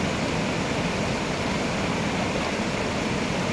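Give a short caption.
Fast rocky stream rushing over stones in whitewater rapids: a steady, even rush of water.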